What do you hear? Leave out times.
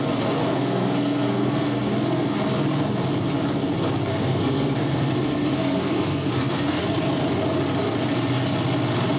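Harsh amplified noise from calculators being pushed into spinning electric fans: a loud, steady, dense rumble and rattle.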